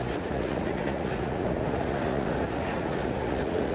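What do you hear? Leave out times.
CSX freight train of autorack cars rolling past: a steady, unbroken rumble of steel wheels on rail.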